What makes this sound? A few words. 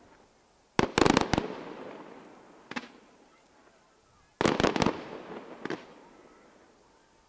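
fireworks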